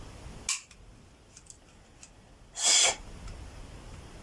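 A sharp metallic click about half a second in as the mechanism of a Type 87 knife-pistol is worked on a jammed last .22 Short round that won't fire; the shooter believes swelling cases stop the mechanism from moving. About two and a half seconds in there is a brief hiss of noise.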